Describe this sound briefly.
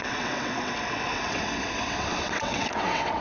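Mountain bikes riding past on the race course: tyres crunching over the ground and bike drivetrains rattling.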